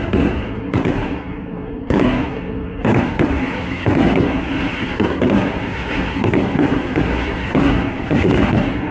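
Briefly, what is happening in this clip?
Aerial fireworks display.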